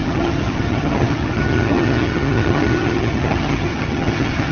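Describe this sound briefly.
Passenger train running along the track, heard from on board: a steady rumble with the clickety-clack of the wheels over rail joints.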